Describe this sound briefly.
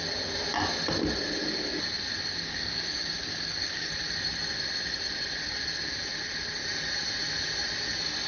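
A pot of sugar syrup boiling hard on a gas stove, making a steady hiss with a thin high whine throughout.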